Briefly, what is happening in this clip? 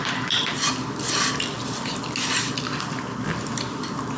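Eating sounds close to the microphone: chewing, with a run of sharp clicks and clinks of cutlery against a dish.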